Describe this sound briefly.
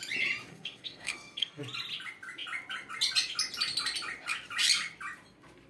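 Fischer's and peach-faced lovebird chicks begging with rapid, squeaky squawks while being hand-fed from a syringe.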